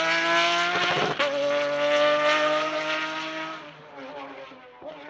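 Pagani Zonda track car's V12 at full throttle, its pitch climbing through the revs with a quick upshift about a second in, then fading as the car pulls away.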